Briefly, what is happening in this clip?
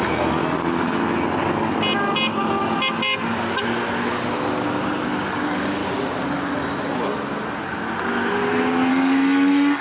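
Car engines revving and passing by, their pitch sliding up and down again and again, with a short run of rapid clicks late on.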